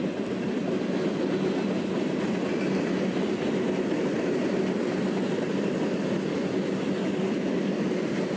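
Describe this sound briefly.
Freight train cars (tank cars and covered hoppers) rolling past at close range.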